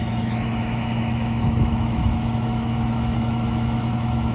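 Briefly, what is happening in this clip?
Truck engine running steadily to drive the digger derrick's hydraulics, with a whine from the hydraulic system as the boom is raised.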